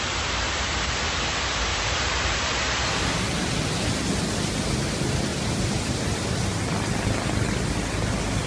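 Fast-flowing muddy floodwater rushing, a steady, dense noise. About three seconds in it changes to a deeper rush with more low rumble.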